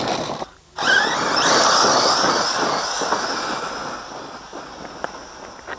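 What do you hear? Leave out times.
Brushless electric 1/8-scale RC monster truck driving on loose dirt: the motor's whine and the tyres churning dirt build to a peak as it passes close.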